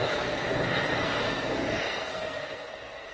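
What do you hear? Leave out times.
Kintetsu electric train passing.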